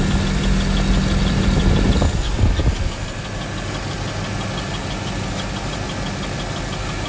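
GMC Sierra's 5.3-litre V8 idling with a rapid, even ticking: lifter tick from a collapsed hydraulic lifter, a common failure in these engines' cylinder-deactivation lifters.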